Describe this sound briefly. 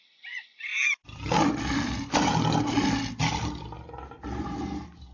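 A few short high chirps.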